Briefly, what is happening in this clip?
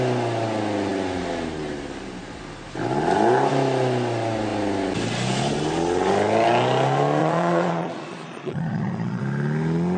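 Mercedes-Benz C200 (W205) turbocharged four-cylinder through an ARMYTRIX catless valvetronic exhaust with the valves open, revved over and over.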